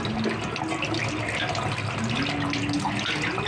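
Kitchen faucet running into a stainless steel sink as whole tilapia are washed under the stream by hand, with splashing and wet handling of the fish.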